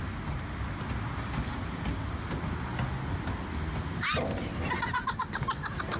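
Steady road-traffic noise from the highway below a pedestrian overpass. About four seconds in, a woman gives a loud exclamation, followed by quick, even pulses of laughter.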